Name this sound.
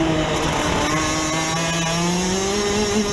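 kart engine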